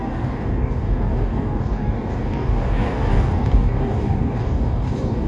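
Steady low rumble of a car's tyres and engine while driving, heard from inside the cabin.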